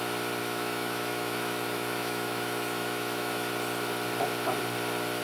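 Hot air rework station's blower running steadily, a constant hum with an even hiss of air, as it heats the touch glass to soften its adhesive.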